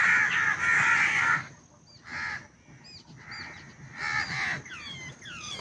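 Babblers giving harsh, rasping calls, loudest for the first second and a half, then in three shorter bursts, with a few thin rising chirps between them.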